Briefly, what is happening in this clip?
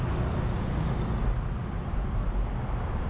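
Road traffic: motor vehicles running and passing, a steady low rumble throughout.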